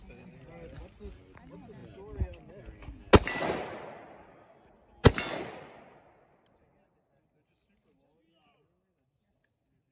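Two shots from an AR-style rifle, about two seconds apart, each followed by an echo that fades over about a second.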